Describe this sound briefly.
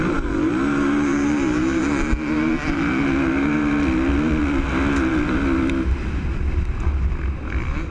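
Single-cylinder four-stroke motocross engine of a 2013 Honda CRF450R under race throttle.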